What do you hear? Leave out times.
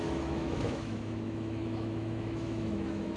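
Inside a Euro IV Scania city bus on the move: the diesel engine and drivetrain drone with a steady whine.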